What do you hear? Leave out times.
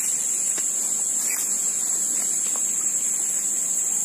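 Insects in the swamp forest giving a continuous, high-pitched buzzing drone that holds steady throughout, with a few faint clicks and knocks.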